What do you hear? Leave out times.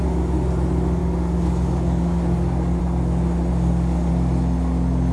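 Fire organ (pyrophone) sounding a loud, sustained low drone of several held tones.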